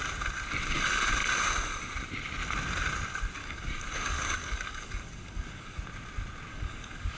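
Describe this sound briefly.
Skis sliding and scraping over packed snow, with wind rushing on the microphone.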